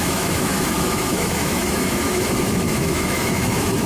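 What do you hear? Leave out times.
Rice mill machinery running steadily: a continuous mechanical drone mixed with the hiss of grain flowing, with a few faint steady whines in it.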